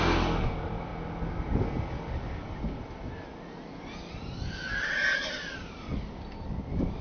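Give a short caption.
FPV drone's motors buzzing as it flies nearby, the pitch sliding up and down with the throttle.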